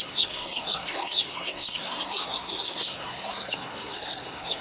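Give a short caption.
A group of young chicks peeping: many short, high, falling cheeps overlapping in a continuous chorus.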